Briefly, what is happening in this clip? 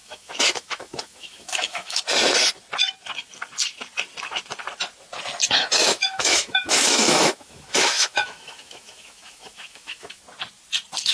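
Close-miked eating: several long slurps of hot-and-sour noodles, with wet chewing and lip smacks between them.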